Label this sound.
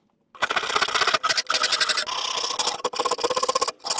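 hand saw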